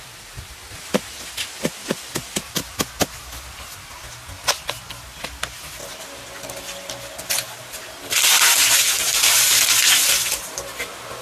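A run of light clicks and taps in the first half, then, about eight seconds in, water poured from a clay pot splashing onto the bare concrete floor of a pond for about two seconds.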